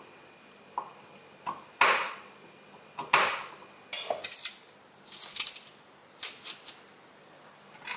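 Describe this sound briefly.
Kitchen knife working on garlic cloves: scattered small clicks and scrapes of the blade against the cloves and a plastic cutting board, with light knocks and clinks.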